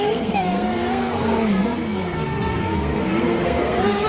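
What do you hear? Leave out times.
Several kart-cross buggy engines racing on a dirt track, their pitch climbing and dropping again and again as the drivers accelerate, shift and lift off through the corners, the engines overlapping one another.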